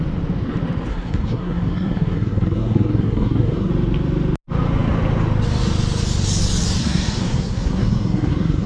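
Motorcycle engine running steadily while riding along the road. The sound cuts out for an instant about four and a half seconds in, and a hiss swells for a second or so around five and a half seconds in.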